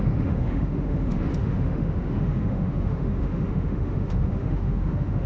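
Scania S580's 16.4-litre V8 diesel running under load as the nearly fully loaded truck pulls up a steep hill: a steady low rumble.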